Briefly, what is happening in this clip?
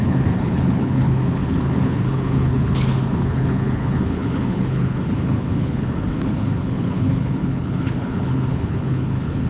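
Steady low hum of a supermarket's refrigerated display cases and ventilation.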